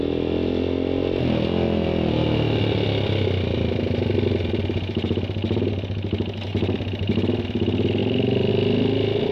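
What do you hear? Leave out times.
Suzuki Satria FU 150's carburetted single-cylinder four-stroke engine running under way, its revs rising and falling with the throttle.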